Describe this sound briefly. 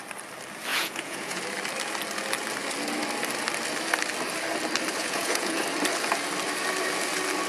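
AddSeat electric self-balancing seat rolling on its knobby rubber tyres over gritty asphalt, with a steady rolling noise, a faint motor whine and scattered small ticks and clicks.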